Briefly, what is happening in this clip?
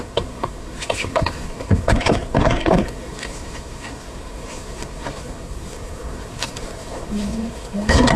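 Aluminium crankcase halves of a Suzuki TS185 two-stroke engine clacking and knocking against each other as one half is set onto the other and pressed down by hand.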